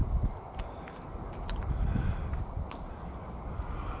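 Campfire embers burning down, with sparse, sharp crackles and one louder pop about three seconds in, over a low rumble.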